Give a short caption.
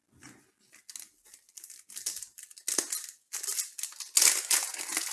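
Shiny foil wrapper of a 2020 Panini Contenders Baseball card pack being torn open and crinkled by hand.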